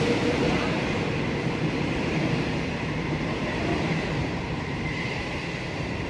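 25T passenger coaches of an intercity train passing at speed through a station: a steady rush of wheels on rail and moving air that slowly gets quieter.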